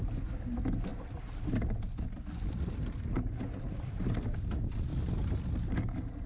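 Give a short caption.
Rowing shell under way: wind buffeting the microphone, water rushing along the hull, and sharp knocks that repeat with the oar strokes.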